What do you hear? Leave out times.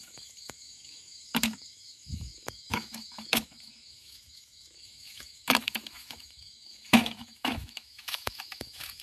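Crickets chirring steadily, with irregular sharp clacks and knocks of snail shells being picked up and dropped into a plastic bucket.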